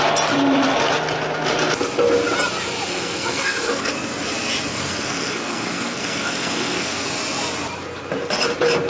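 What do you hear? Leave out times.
Metalworking shop sounds.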